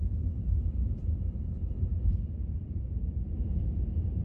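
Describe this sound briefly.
Airbus A320 on its takeoff roll, heard from inside the cabin: a loud, steady low rumble of the jet engines at takeoff thrust and the wheels on the runway.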